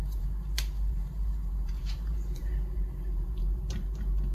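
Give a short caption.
Kneaded eraser tapped and dabbed against charcoal-covered sketchbook paper: clusters of light, quick clicks, over a steady low hum.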